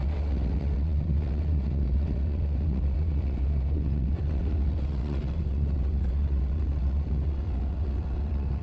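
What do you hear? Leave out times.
Mobile crane's diesel engine running steadily, a continuous low drone, as the crane works to lower a wooden catboat on slings.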